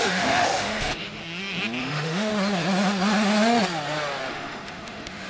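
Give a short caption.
Two small two-stroke motocross bikes revving hard through the corners, their engine pitch rising and falling with the throttle and shifts.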